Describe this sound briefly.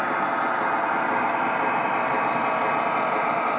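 O-gauge model freight cars rolling past on three-rail FasTrack: a steady rumble of metal wheels on the rails, with faint steady tones under it.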